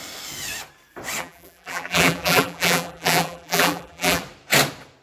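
Cordless drill driving a self-drilling roofing screw through corrugated metal roofing. It runs steadily for about a second, then goes in a series of short bursts about two a second as the screw goes through and seats.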